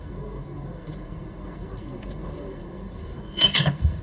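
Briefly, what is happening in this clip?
Metal mortise-lock fittings being handled: faint handling noise.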